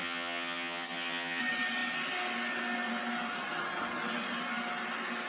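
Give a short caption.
Scattered clicks and knocks of pipe fittings and tools being handled.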